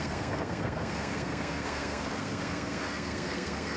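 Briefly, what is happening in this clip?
Eurocopter EC145 twin-turbine helicopter lifting off and climbing away overhead, with steady rotor and turbine noise.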